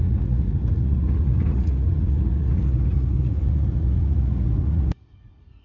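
Steady rumble of a passenger van driving on the road, heard from inside its cabin, cutting off suddenly about four and a half seconds in.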